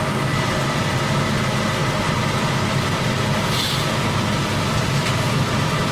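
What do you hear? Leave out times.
Steady low mechanical rumble.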